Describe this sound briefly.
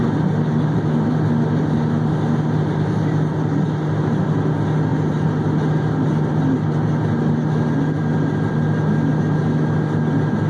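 Haul truck's diesel engine idling steadily, heard from inside the cab, with a faint steady whine above the low hum.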